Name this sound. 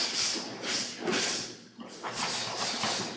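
martial artists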